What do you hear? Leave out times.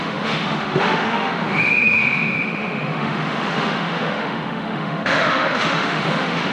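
Ice hockey game in play: scraping and knocking from skates and sticks on the ice.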